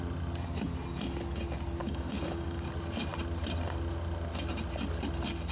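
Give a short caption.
Axe head, gripped in the hand without its handle, shaving down the side of a split piece of wood in short, irregular strokes, each with a sharp click or scrape as the blade bites into the grain.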